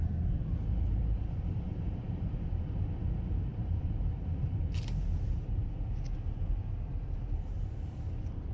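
Car driving through town streets: a steady low rumble of engine and tyres, with two brief hisses about four and a half and seven and a half seconds in.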